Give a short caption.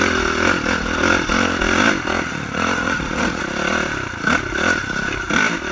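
Honda CRF450 dirt bike's single-cylinder four-stroke engine revving up and down repeatedly as it is ridden hard along a trail, heard from on board, with rattling and clatter from the bike over rough ground.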